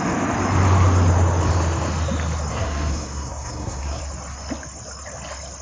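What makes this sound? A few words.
river water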